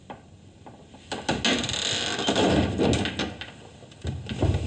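Wooden shed door being opened: a couple of faint clicks, then about two seconds of rattling and scraping with sharp knocks, and a shorter second round of noise near the end.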